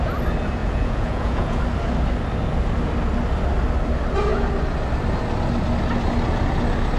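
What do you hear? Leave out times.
Busy city-street traffic: double-decker buses and cars running close by in a continuous rumble.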